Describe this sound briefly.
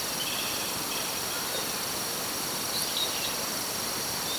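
A steady, high-pitched drone of insects in the grass.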